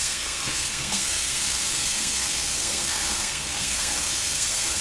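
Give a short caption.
Bathroom sink tap running full.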